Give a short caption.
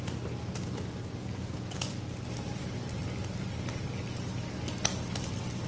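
Cubes of fresh chenna (paneer) frying in hot oil in a pan: a steady soft sizzle with scattered sharp pops and crackles as the cubes are dropped in.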